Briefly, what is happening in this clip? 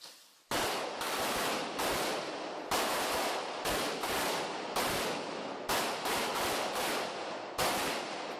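A string of firecrackers going off.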